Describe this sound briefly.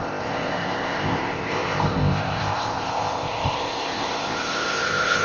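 A large electric RC model airplane's motor and propeller whining at low throttle, a cluster of steady tones.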